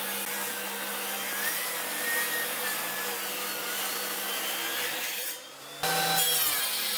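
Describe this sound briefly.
Woodworking machines cutting old hardwood.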